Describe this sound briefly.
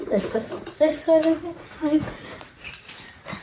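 A child's voice, soft and indistinct, with a few faint clicks of handling between the words.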